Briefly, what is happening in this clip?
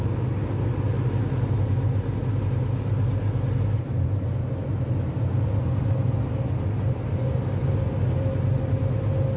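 Engine and road noise heard from inside a moving vehicle's cab at freeway speed: a steady low drone with a faint steady hum above it.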